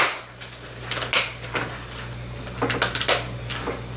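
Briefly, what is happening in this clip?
Plastic screen bezel of a Gateway NE56R27U laptop being pried off by hand: irregular clicks and snaps as its clips let go, a few sharp ones and many small ones, over a steady low hum.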